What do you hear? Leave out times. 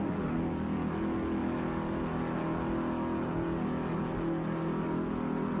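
Boat engine running steadily under way: a constant loud drone.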